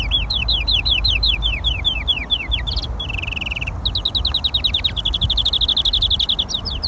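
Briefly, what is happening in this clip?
A caged European greenfinch singing long runs of fast trills, the phrases shifting in pitch and broken by short pauses, over a low wind rumble.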